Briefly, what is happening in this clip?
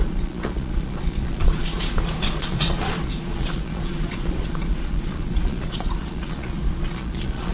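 Close-up chewing of a bite of Mr Beast Feastables almond chocolate bar.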